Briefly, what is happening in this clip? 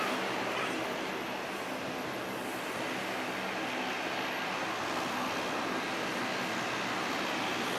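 Bombardier Q400's two Pratt & Whitney PW150A turboprops and six-bladed propellers running at taxi power as the airliner rolls slowly: a steady, dense drone with a faint propeller hum underneath.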